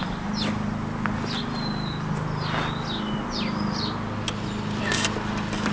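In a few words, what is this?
shovel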